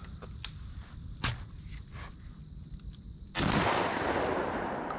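A single shotgun shot about three and a half seconds in, its report rolling away through the woods for a couple of seconds. Two sharp clicks come before it.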